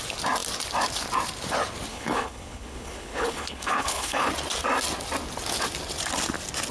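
Golden retriever, wet from paddling in a stream, panting hard in quick short breaths, several a second, loudest about halfway through.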